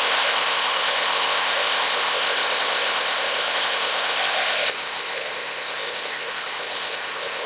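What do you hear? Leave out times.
Mini lathe running and turning a metal shaft with an insert cutting tool.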